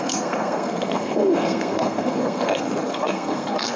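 Close-up chewing of spicy instant noodles, with irregular wet mouth clicks and smacks; the sharpest click comes about two seconds in.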